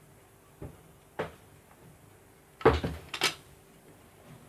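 A few short knocks and a clatter of a kitchen utensil on a worktop while phyllo sheets are cut and handled; the two loudest knocks come about three seconds in.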